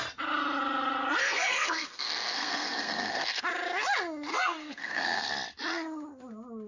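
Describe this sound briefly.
A small Pomeranian-type dog growling and barking in a long run of drawn-out, wavering calls with short breaks, several sweeping sharply up in pitch.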